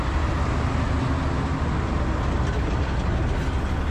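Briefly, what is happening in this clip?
Western Star semi-truck running at road speed on wet pavement, heard from outside the cab: a steady low engine drone mixed with wind and tyre noise.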